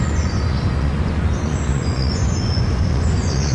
Isebek-Kanal, Kaiser-Friedrich-Ufer, Hamburg, Deutschland - canal ambience
Isebek-Grünzug, green stripe along Isebek canal, late morning in spring, ambience /w birds, siren, someone making a phone call, remote traffic, two paddlers, pedestrians
(Sony PCM D50, Primo EM172)
22 April 2022, 11:20